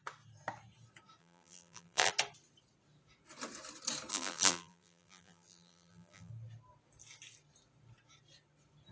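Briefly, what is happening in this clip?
Kitchen handling sounds: scattered clicks and knocks of a plastic food container and a ceramic bowl being set into a steamer pot.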